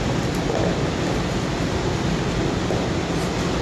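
Steady background room hiss, with a few faint clicks as a framed specimen box is handled on a tray.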